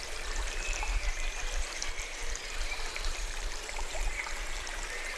Soundscapes > Nature
Bach-im-Schwarzwald
Kleiner Bachlauf mitten im Schwarzwald in der Nähe von Kandern Small stream in the middle of the Black Forest near Kandern
Bach, Schwarzwald, Voegel